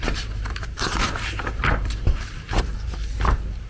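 Paper pages of an instruction booklet being turned by hand, with several short rustles and crinkles.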